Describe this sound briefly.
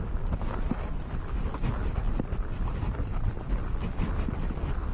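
Strong wind buffeting the microphone: a loud, steady rumble with irregular small knocks and rustles running through it.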